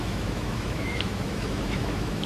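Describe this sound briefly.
A person chewing a mouthful of milkfish and rice, with faint soft mouth clicks scattered throughout over a low steady hum.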